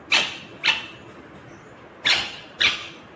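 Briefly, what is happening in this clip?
Indian ringneck parakeet giving short, sharp, loud screeches: six calls.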